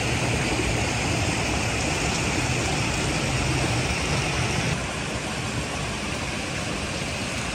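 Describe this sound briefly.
A loud, steady rushing noise with a hiss in the upper-middle range over a low rumble.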